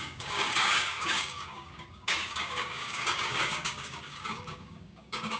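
Scraping and rustling of hands working wires and a small screw into the plastic head of an electric immersion water heater, in rough spells that start suddenly at the start, a little after two seconds and again near the end.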